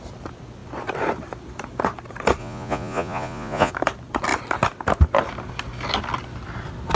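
Scattered sharp plastic clicks and short rustles from handling a clear compartmented plastic tackle box of soft-plastic fishing grubs.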